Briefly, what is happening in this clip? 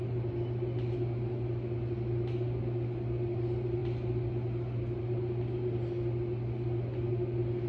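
Steady low mechanical hum with a constant tone in a small tiled room, with a few faint ticks now and then.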